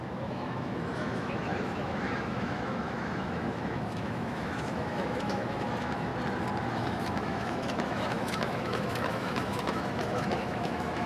Soundscapes > Urban
People running the 2025 Portland Marathon which began shortly after the runners in the half marathon passed by. Recorded near the start so everyone is still packed together, easily several thousand runners passing by.
ambience, city, crowd, event, field-recording, footsteps, people, running, street, traffic, urban